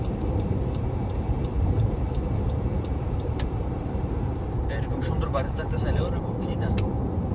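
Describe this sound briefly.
Road and engine noise heard inside a car's cabin while driving at highway speed: a steady low rumble.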